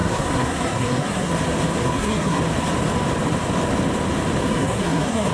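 Kubota DC-105X rice combine harvester running steadily while it cuts and threshes rice: its diesel engine and threshing machinery make a dense, even noise, with a thin steady whine above it.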